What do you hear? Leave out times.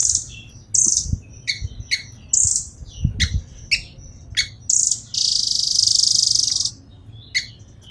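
Blue nuthatch calling.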